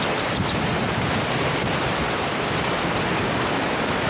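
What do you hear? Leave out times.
Ocean surf breaking and wind buffeting the microphone, a steady rushing noise with small surges.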